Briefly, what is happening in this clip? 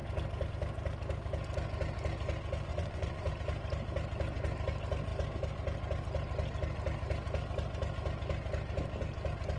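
Yamaha DY37 marine diesel engine idling steadily at about 500 rpm, with a rapid, even pulse, and water splashing from the hull outlet into the sea.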